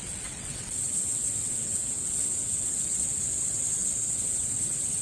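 Continuous high-pitched insect chorus, steady in pitch, growing louder about half a second in, over a low outdoor rumble.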